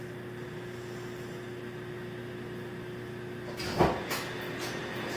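Steady electrical hum. About three and a half seconds in, a door is pushed open with a sudden loud clatter, followed by a few lighter knocks.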